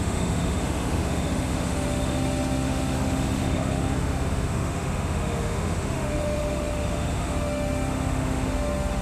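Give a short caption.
Mitsubishi Fuso 8DC9 V8 diesel engine of a transit mixer truck idling steadily.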